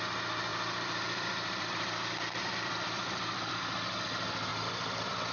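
Volkswagen Polo engine running steadily with a constant hum, with two short clicks about two seconds in.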